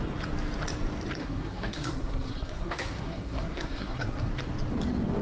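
Close-miked chewing of crispy, sauce-glazed fried chicken: irregular sharp crunchy clicks as the coating is chewed, with a fresh bite into the drumstick near the end.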